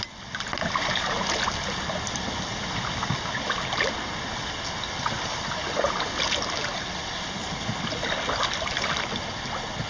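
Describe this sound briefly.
Canoe paddle strokes in calm water: soft splashing and dripping, with trickling as the blade lifts out.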